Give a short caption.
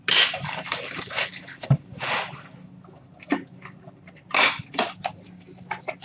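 A cardboard box being torn and pulled off a metal Upper Deck Premier tin: rustling and scraping with several sharp knocks.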